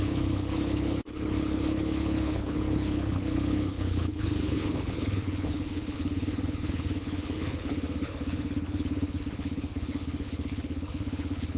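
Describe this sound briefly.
Quad bike (ATV) engines running at a steady pitch.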